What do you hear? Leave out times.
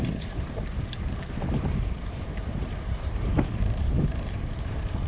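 Wind buffeting the microphone of a camera riding on a moving bicycle.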